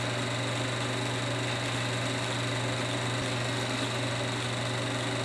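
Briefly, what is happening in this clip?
Steady low hum with hiss from a 16mm film's sound playback running over a blank stretch of soundtrack, with no programme sound.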